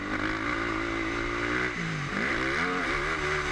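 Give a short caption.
Off-road racing engine under hard throttle, its pitch climbing and dropping again and again as the rider accelerates, shifts and backs off around the track.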